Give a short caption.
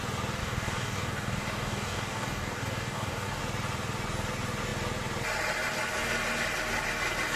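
Engine of a rail-mounted laterite stone cutting machine running steadily, with the grinding of its saw through the red laterite rock.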